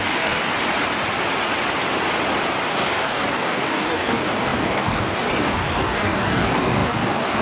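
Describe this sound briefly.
River water rushing in high, muddy flow over a dam spillway and through white-water cascades: a steady, loud rush.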